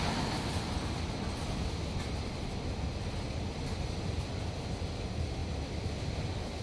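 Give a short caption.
A train rolling past on the rails with a steady low rumble of wheels and track, and faint high wheel squeals now and then.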